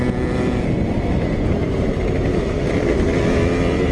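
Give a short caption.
Small two-stroke moped engine running hard, its pitch climbing and dropping again and again as the throttle is opened and eased.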